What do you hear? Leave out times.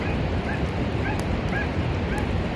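Steady wash of wind and surf, heaviest in the low end.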